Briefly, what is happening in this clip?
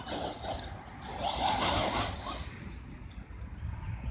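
Battery-electric Team Associated RC8 1/8-scale truggy on a 4S LiPo, driving across grass.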